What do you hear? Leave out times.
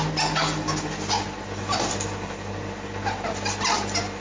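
A domestic cat and a pet ferret fighting: a run of scuffles and light knocks, with short animal cries among them.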